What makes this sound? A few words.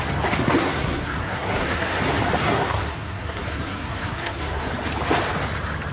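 rope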